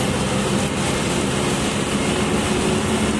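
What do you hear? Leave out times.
Bus engine running under way with tyre and road noise, heard from inside the cabin of a moving bus.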